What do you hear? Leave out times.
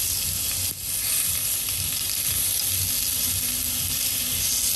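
Slices of seasoned beef sizzling on a hot griddle pan: a steady frying hiss with scattered sharp crackles.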